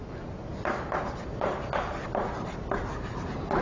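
Chalk writing on a blackboard: about seven sharp, short taps and strokes at an uneven pace, starting about a second in.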